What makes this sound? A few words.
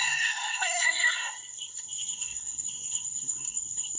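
rooster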